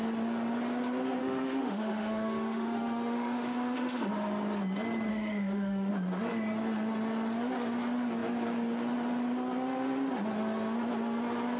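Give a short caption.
Citroën C2 R2 Max rally car's four-cylinder engine heard from inside the cabin, running hard at high revs.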